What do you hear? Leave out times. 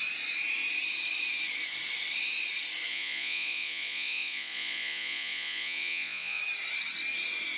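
Handheld soldering torch flame hissing steadily with a whistling tone while it heats a copper pipe joint on a zone valve for sweating, wavering briefly a few times as the flame is moved.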